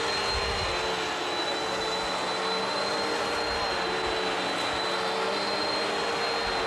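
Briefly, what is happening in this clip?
Bissell CleanView Swivel Pet upright vacuum running steadily on carpet with a high whine.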